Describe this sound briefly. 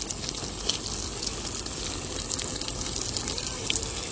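Water spraying from a garden hose onto bare soil, a steady hiss and patter, with a few short chirps now and then.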